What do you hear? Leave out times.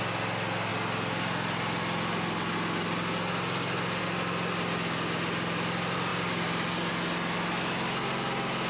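Toro stand-on mower with a snowblower attachment, its engine running steadily while it is driven.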